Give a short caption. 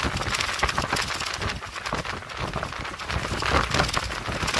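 Strong gusty wind on the microphone, with the clear plastic sheeting of a tent flapping and crackling fast and irregularly in the gusts.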